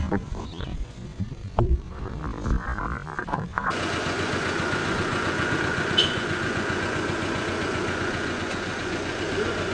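Irregular knocks and bumps of close jostling for the first few seconds, then, after a sudden change, a motor vehicle's engine idling with a steady, even hum.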